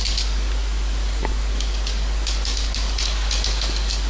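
Typing on a computer keyboard: a few keystrokes at the start, then a quick run of keystrokes from about halfway to near the end, over a steady low hum.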